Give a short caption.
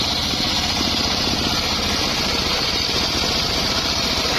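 Homemade circular sawmill ripping an acacia log lengthwise: the large circular blade gives a steady high whine as it cuts through the wood, over a low machine rumble.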